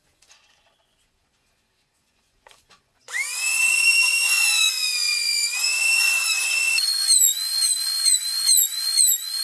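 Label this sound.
router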